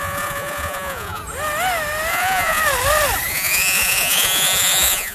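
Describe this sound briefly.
Electric ducted fans of small RC hydroplane boats whining.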